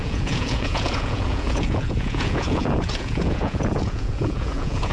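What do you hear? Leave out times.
Wind buffeting a helmet-mounted camera's microphone as a downhill mountain bike descends a dirt and gravel trail, with tyres on loose dirt and rapid, irregular clicks and knocks from the bike rattling over bumps.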